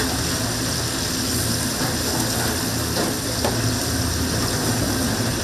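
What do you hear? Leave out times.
Battered chicken deep-frying in a vat of hot oil.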